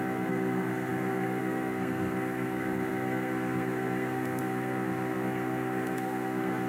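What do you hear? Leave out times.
Steady electrical hum made of several constant tones, the background of a voice recording with no one speaking, with a few faint brief clicks scattered through it.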